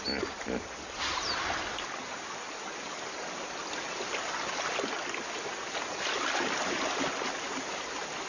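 River water splashing and sloshing around hippos moving in the shallows, swelling louder about a second in and again around six seconds in.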